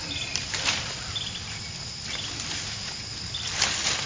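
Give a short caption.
Pea vines rustling and crackling in irregular bursts as black-eyed pea pods are pulled off by hand.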